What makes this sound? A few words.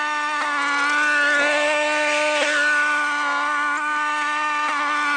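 snowblower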